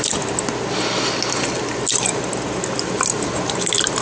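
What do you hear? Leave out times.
A person chewing and biting into a taco bowl, with crisp crunches from the hard-shell tortilla bowl. A louder run of crunches comes late on.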